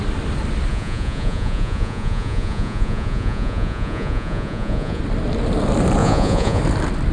From the station platform, To the station exit, Across the square in front of the station
Changhua County, Taiwan, 19 January